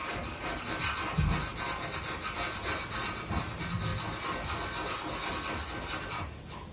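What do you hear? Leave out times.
Pastel pencil stroking across PastelMat paper.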